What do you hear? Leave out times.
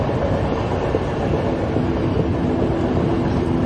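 Train running along the rails: a steady rolling noise of wheels on track.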